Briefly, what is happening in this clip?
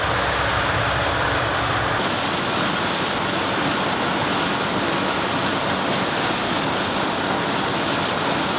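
A 1977 Gleaner M2 combine running at work in standing corn, its engine and threshing machinery making a loud, steady drone.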